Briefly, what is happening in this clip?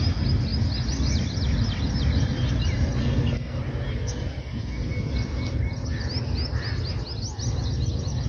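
Many small birds chirping.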